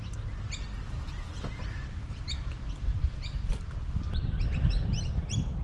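Small birds chirping: short, high rising calls scattered throughout and coming quicker near the end, over a low steady rumble.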